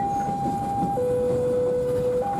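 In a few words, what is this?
level crossing alarm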